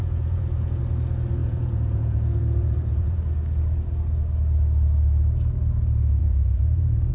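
Renntech-tuned Mercedes SL55 AMG's supercharged V8 running with a deep, steady drone that grows a little louder about halfway through.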